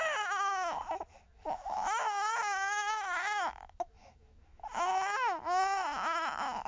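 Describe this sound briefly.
Young baby crying in fussy wails.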